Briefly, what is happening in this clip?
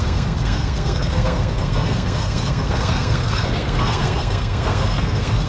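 Miniature ride-on passenger train rolling along its track, heard from aboard: a steady rumble with dense clattering and rattling of wheels and cars.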